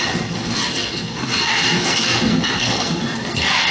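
A metal utensil scraping and clinking against a metal saucepan while a thickening custard cream is stirred, in a handful of uneven strokes.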